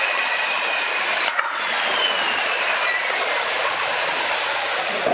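Steady rushing hiss with a faint high whine that wavers and then falls in pitch. Light wooden knocks come through it about a second in and again near the end, as pine boards are set down on a concrete floor.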